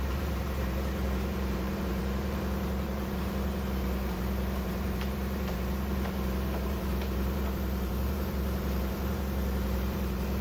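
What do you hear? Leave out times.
Large band sawmill running, a loud, steady machine drone with a deep hum.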